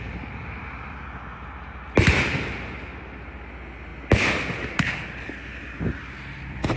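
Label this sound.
fireworks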